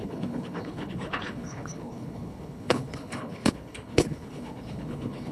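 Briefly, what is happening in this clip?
A dog panting right at the phone's microphone, with wet licking and scratchy rubbing of its muzzle on the phone.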